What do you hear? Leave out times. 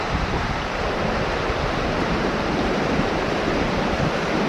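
Steady rush of a fast-flowing river around an inflatable raft.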